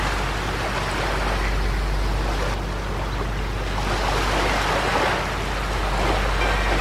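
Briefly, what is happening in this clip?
Sea waves breaking on a beach.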